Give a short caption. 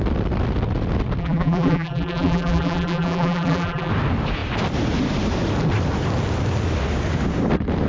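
Steady freefall wind rushing over and buffeting a skydiver's helmet-camera microphone.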